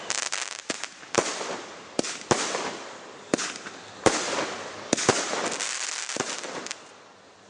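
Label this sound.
fireworks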